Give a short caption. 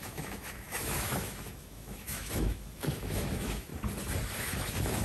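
Cotton pillowcase rustling and brushing as it is handled and pulled over a pillow, in irregular bursts with a few soft thumps of the pillow.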